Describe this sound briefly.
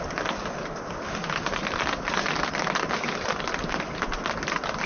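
Light rain pattering on the canvas of a tent: a dense, irregular scatter of small ticks over a faint hiss.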